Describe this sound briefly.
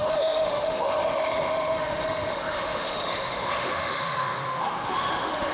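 A basketball being dribbled and bounced on a hardwood court during live play, irregular knocks throughout. Players and coaches call out over it, and the sound echoes in a large hall.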